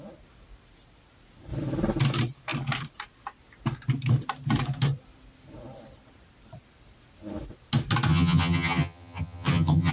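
Clicking and rattling of the hard plastic parts of a Zoids Iron Kong model as it is handled and its limbs are repositioned, in several short bursts with pauses between.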